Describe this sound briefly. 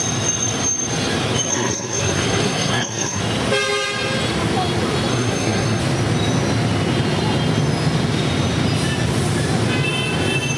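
Busy city street traffic.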